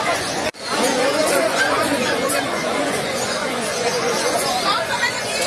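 Several people talking at once, a steady murmur of overlapping voices with no one clear speaker. The sound cuts out sharply for an instant a little under half a second in.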